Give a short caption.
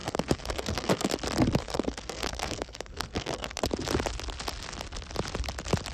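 A dense, crackling patter of falling snow hitting the microphone, with several low, heavy thuds of firewood rounds being set into a pickup's bed.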